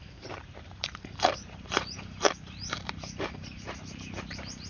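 Crunching bites into a fresh yardlong bean, close to the microphone: four loud crunches about half a second apart, then softer chewing crunches.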